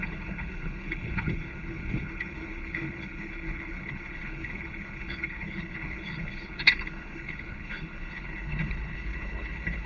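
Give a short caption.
Off-road vehicle driving slowly over a rough dirt trail, heard from inside the cab.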